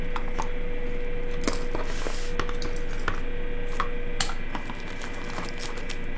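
Tablet accessories and their plastic wrapping being handled: crinkling and rustling with scattered light clicks and taps, over a steady faint hum.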